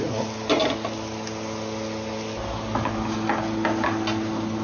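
Kitchen clatter: metal utensils knocking and clinking against cookware, one sharp knock about half a second in and a run of clicks later, over a steady machine hum.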